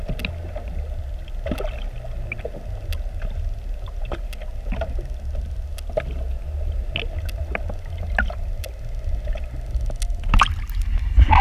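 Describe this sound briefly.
Sound recorded underwater by the camera: a steady low rumble with a faint hum and scattered short clicks.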